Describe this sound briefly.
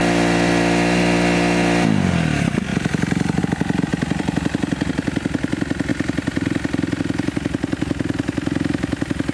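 2015 Kawasaki KX250F's four-stroke single-cylinder engine running at a held, raised speed.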